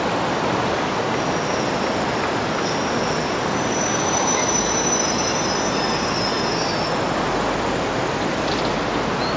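Insects trilling in thin, high, steady tones, strongest in the middle, over an even background hiss.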